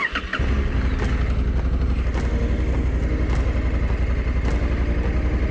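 A motorcycle engine is cranked by its starter, catches a little under half a second in, and then idles steadily and loud, close to the microphone. A light tick recurs a little more than once a second.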